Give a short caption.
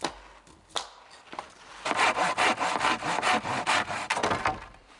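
Dry spruce poles being cleaned of their dead twigs with a blade.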